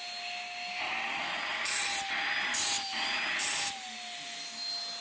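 Vacuum cleaner running, its wand nozzle drawn over a bulldog's coat to suck up shed hair: a steady motor whine that wavers slightly in pitch over a rushing hiss. The airflow grows louder for a few seconds in the middle, with three short hissing surges.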